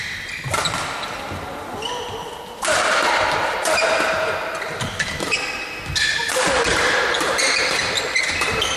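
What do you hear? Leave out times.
Badminton rally: rackets striking the shuttlecock in quick exchanges, mixed with the short high squeaks of court shoes on the sports mat.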